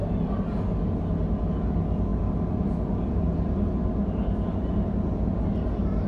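Boat engine running with a steady low drone, heard from the underwater viewing cabin inside the hull.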